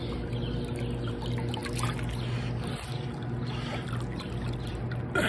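Pool water trickling and splashing at the return inlet, over a steady low machine hum. A louder, brief rush of water comes near the end.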